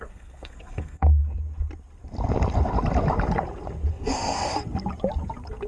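Scuba diver breathing underwater through a regulator: a stretch of exhaled bubbles about two seconds in, then a short inhalation hiss. A sharp knock comes about half a second in.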